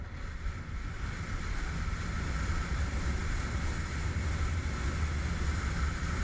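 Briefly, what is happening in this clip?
Wind rushing and buffeting over the camera microphone and skis hissing over snow during a fast downhill ski run.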